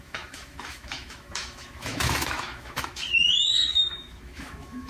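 Footsteps on a hardwood floor, a loud thump about two seconds in, then a child's high-pitched excited squeal lasting about a second.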